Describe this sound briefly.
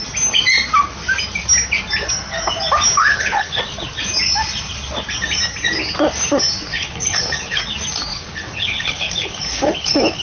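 A litter of young puppies nursing from their mother.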